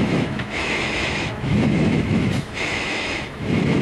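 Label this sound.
breathing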